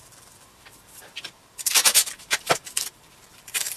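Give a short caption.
Blue painter's tape being handled, pulled and pressed around a wooden base: scattered small crinkles and clicks.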